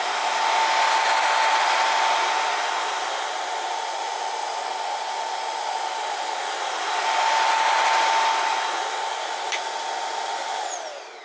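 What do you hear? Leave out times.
Bissell ProHeat Advanced upright carpet cleaner running with a steady motor whine.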